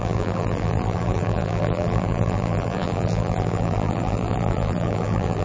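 Outdoor crowd ambience at a cricket ground: a steady low rumble under indistinct voices of spectators.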